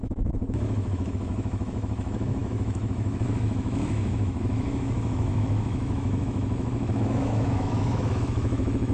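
Trail motorbike engine running at low, fairly steady revs as the bike picks its way over rough, rocky ground.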